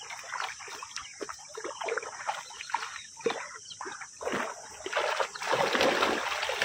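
Water splashing and dripping around a fish trap full of live fish, in small irregular splashes that grow into a steadier splashing about five seconds in.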